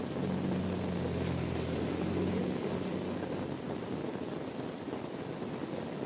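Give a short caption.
Heavy rain pattering steadily on a car window.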